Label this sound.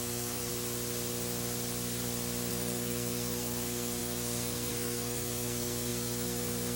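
electrical hum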